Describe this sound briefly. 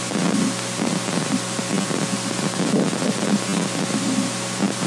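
Steady electrical hum and hiss, with a few faint short sounds scattered over it.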